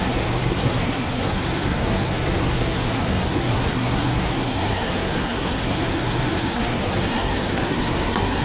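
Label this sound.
machine hum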